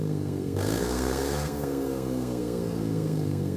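Yamaha NMAX scooter's single-cylinder engine running through a newly fitted SKR aftermarket racing exhaust. It settles from a rev at the start, is blipped once more about half a second in, with the pitch rising and falling, then idles steadily.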